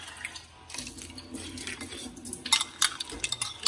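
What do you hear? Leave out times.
Metal spoon stirring and scooping through ice cubes and agar jelly in a glass, with ice and spoon clinking against the glass.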